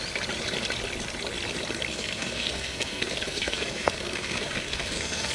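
Steady trickling, splashing water.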